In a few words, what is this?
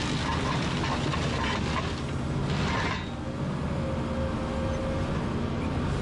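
log processor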